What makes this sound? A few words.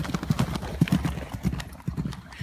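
horse hooves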